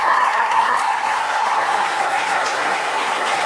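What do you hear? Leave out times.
A large audience of schoolchildren applauding and cheering, a dense patter of many claps. One long high note is held over the clapping and slowly drops in pitch.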